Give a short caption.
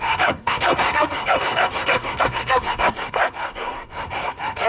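Japanese pull saw (ryoba) cutting dovetails by hand in a wooden board, in rapid, rhythmic strokes.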